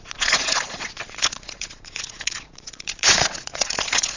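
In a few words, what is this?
card pack wrapper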